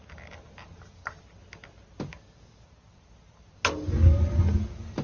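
Thermostat dial on a gas water heater's control valve being turned, giving a scatter of faint clicks. A little over three and a half seconds in, a sudden click is followed by a low rumble.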